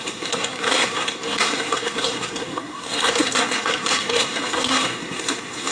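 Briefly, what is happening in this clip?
Scissors cutting through the packing wrap around a tube, with crinkling and rustling of the wrap as it is cut and pulled open.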